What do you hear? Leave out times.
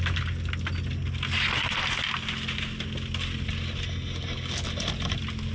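Scattered rustling and clicks over a steady low hum.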